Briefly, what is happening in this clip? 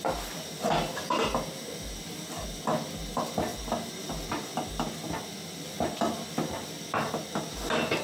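Wooden cooking stick knocking and scraping against the side of a metal pot as stiff ugali dough is stirred and pressed, in irregular knocks with a few louder ones.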